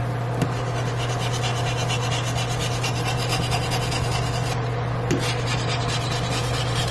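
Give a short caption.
Handheld blade scraper rasping across a glass-ceramic cooktop in repeated strokes, scraping off caked-on food.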